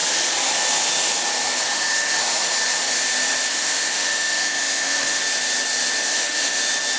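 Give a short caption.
Hair dryer running steadily: an even rush of blowing air with a thin, steady high whine from its motor.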